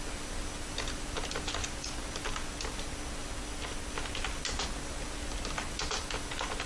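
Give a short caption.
Typing on a computer keyboard: irregular keystroke clicks over a steady low hum.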